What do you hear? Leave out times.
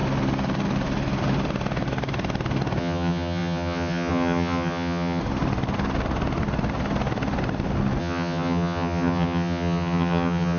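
Helicopter turbine engine and rotors running steadily: a low, even rotor thrum with a thin high turbine whine above it.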